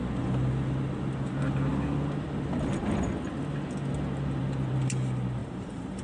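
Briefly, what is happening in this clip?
Car engine and tyre noise heard from inside the cabin while driving, the engine note falling and rising as the car slows and speeds up. A few brief knocks cut through.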